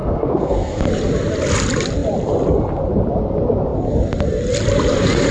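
Small waves washing onto the shore twice, each a soft hiss lasting about two seconds, over a steady wind rumble on the microphone.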